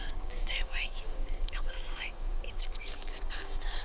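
Whispering voices over the steady low drone of a moving coach.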